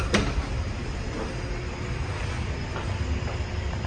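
Two short clicks as an elevator hall-call button is pressed, followed by a steady low rumble of room ambience.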